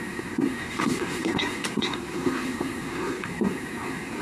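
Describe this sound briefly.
Clinks and knocks of glass kitchenware: a spatula working against a glass mixing bowl as whipped cream is folded.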